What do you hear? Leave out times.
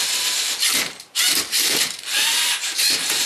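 LEGO Mindstorms NXT servo motors whirring in quick stop-start moves as the MindCuber robot turns its turntable and tips the Rubik's cube over with its arm, the gears and plastic parts clattering with each move.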